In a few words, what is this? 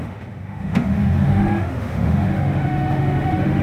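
loader engine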